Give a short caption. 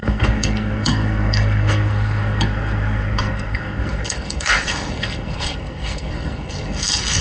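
Wooden chopsticks and a ceramic plate clinking and knocking as steak is plated: scattered light clicks with a few sharper clatters.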